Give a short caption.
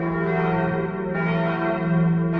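Full peal of the Liebfrauenkirche's church bells, with all the bells swinging together.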